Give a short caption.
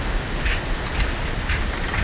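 Computer mouse clicking: a few quick pairs of faint clicks over a steady background hiss, as a command is picked and an edge selected in CAD software.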